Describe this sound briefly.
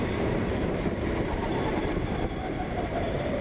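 Go-kart engine running on track.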